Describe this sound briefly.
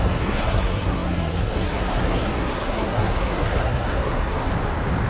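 Surf washing in over the shallows in small breaking waves, with wind buffeting the microphone.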